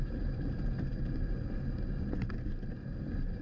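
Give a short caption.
Velomobile starting off and rolling along a street, heard from inside its shell.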